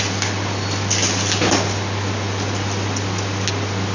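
Hydraulic pump motor of an automatic concrete cube compression testing machine running with a steady low hum while it loads a 150 mm cube at a controlled rate of 7 kN per second. A few faint clicks sound over the hum.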